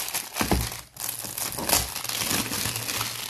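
Clear plastic packaging bag crinkling and rustling as it is handled, with a short break about half a second in.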